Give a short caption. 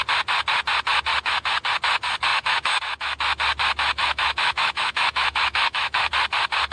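Spirit box sweeping through radio stations.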